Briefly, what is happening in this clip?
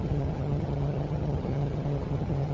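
Cab interior sound of a 1988 Toyota Land Cruiser HJ61 on the move: the 12H-T 4.0-litre straight-six turbo diesel runs with a steady drone under road noise.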